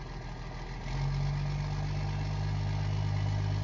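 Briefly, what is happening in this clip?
12-valve Cummins 5.9 L inline-six diesel running through a straight exhaust stack, idling.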